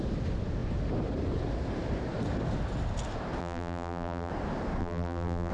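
Wind noise on the microphone over the steady wash of ocean surf.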